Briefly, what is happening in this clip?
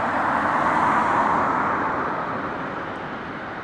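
Boeing 737-800's CFM56 jet engines sounding as the airliner slows along the runway after landing.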